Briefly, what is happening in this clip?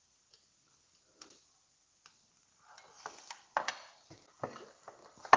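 Small clicks and light taps of wire leads and clips being handled against the plastic housing of an electric turbo wastegate actuator.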